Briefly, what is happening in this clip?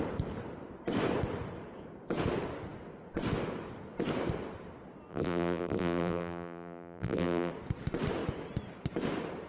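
Multi-shot fireworks cake firing.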